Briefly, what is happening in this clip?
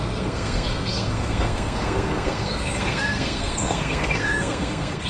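Outdoor ambience: small birds calling with short, scattered chirps over a steady low background rumble.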